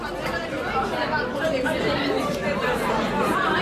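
Background chatter of many people talking at once in a busy pub dining room.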